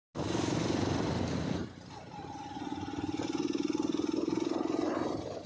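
Motorcycle engine running at a steady cruising pace, with wind rushing over the microphone. The wind is loudest at first, then eases, leaving the engine's steady pulsing note clearer.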